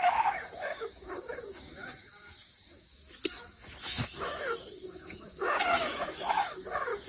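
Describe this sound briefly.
Crickets chirping in a steady high drone.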